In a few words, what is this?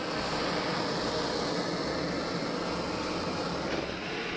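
blowtorch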